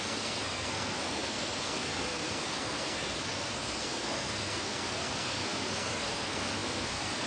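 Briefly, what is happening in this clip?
Heavy rain falling steadily, with runoff pouring off a roof edge.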